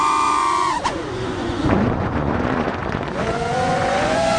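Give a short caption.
FPV quadcopter's brushless motors and propellers whining, the pitch rising and falling with the throttle.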